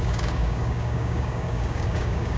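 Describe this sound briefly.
Heavy truck's diesel engine running steadily under a load, a loud low drone heard from inside the cab.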